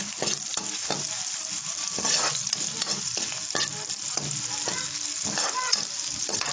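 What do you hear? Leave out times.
Chopped onion and garlic sizzling in hot oil in a metal pan while a stainless steel spoon stirs them, a steady sizzle broken by frequent scrapes and clicks of the spoon against the pan.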